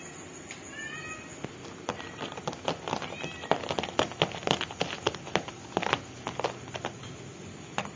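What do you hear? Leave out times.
Kitten mewing.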